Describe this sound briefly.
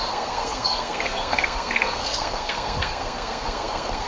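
Forest river flowing with a steady rush of water. Birds call over it in short runs of quick repeated chirps several times.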